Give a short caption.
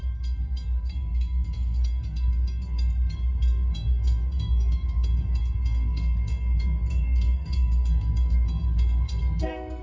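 A railroad crossing bell ringing rapidly over the deep rumble of approaching GP39-2 diesel freight locomotives.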